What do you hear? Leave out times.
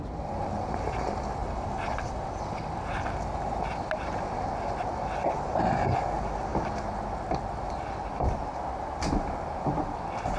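A quick run of about six sharp raps at a front door, over a steady background drone with scattered single knocks.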